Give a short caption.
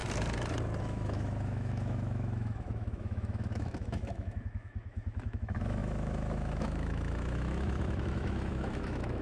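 2007 Yamaha Kodiak ATV engine running steadily as the quad pushes snow with its front plow blade.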